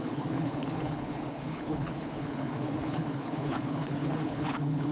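Dense, steady hum of a swarm of giant honeybees flying around their opened comb. A few short sharp clicks come in the second half.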